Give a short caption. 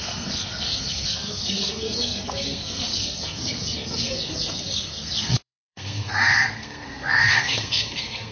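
Birds calling.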